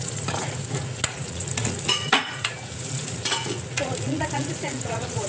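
Cashews and raisins sizzling as they fry in a shallow metal pan, stirred briskly with a perforated metal spatula that scrapes and clatters against the pan, loudest about two seconds in.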